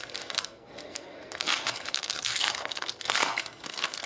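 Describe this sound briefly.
A trading-card pack's foil wrapper being torn open and crinkled by hand. A few sharp crinkles come first.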